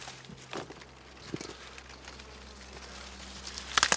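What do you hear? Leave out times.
Hands working among garden plants: a few sharp clicks and snaps.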